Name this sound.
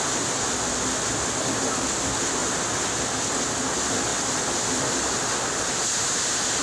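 water wheel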